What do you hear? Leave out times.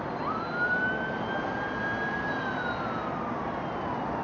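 Emergency vehicle siren.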